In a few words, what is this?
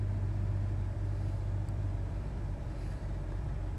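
truck engine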